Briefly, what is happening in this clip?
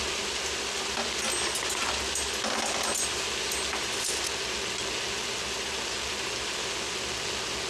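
Ground beef, onion and bell pepper sizzling steadily in an Instant Pot on sauté.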